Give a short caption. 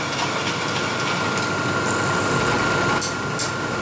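Milling machine spindle running steadily with an edge finder in it, a constant high whine over the motor's hum.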